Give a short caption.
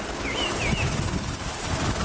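Single-engine turbine helicopter of the AS350 Écureuil type running on the ground with its main rotor turning: rhythmic rotor blade chop over a steady high turbine whine.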